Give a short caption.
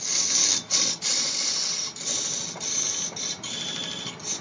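Wood being turned on a lathe: a tool scraping the spinning wood with a steady hissing rasp that breaks off and starts again many times.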